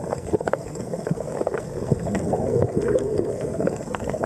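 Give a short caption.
Underwater sound picked up by a camera held below the surface.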